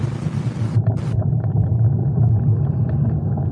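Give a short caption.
Heavy trucks passing close on the road.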